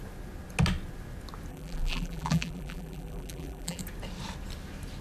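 Computer-desk handling noise of mouse and keyboard: a few scattered clicks and ticks, with one sharp, louder knock about half a second in and a brief rustle around two seconds in.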